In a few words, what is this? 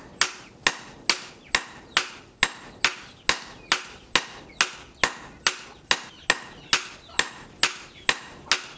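hammer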